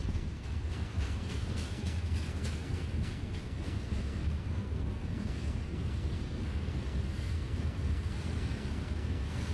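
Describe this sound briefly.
Open-top freight cars of a CSX freight train rolling past close by, a loud, steady low rumble of steel wheels on the rails.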